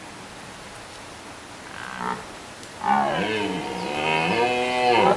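Twelve-point red deer stag roaring in the rut: a short call about one and a half seconds in, then one long roar of a little over two seconds that rises and falls in pitch.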